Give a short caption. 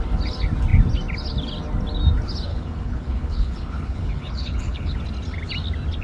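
Several songbirds chirping and singing at once, a steady chorus of short, high calls. Underneath runs a low rumble.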